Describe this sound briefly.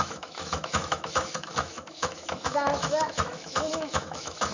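Hasbro Fantastic Gymnastics toy's plastic lever-and-gear mechanism clattering in rapid, continuous clicks as its yellow button is pumped over and over to swing the gymnast figure around the bar.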